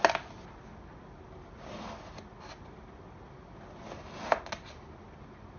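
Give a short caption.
Kitchen knife slicing through a block of kinetic sand.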